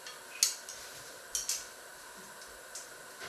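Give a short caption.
Light kitchen handling noises.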